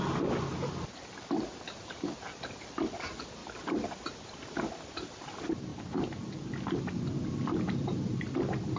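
A man chugging a glass of stout, swallowing in steady gulps a little more than once a second.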